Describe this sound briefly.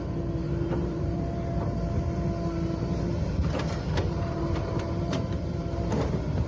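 JCB 3DX backhoe loader's diesel engine running under load as it digs and lifts a bucket of soil, with a steady whine from the machine.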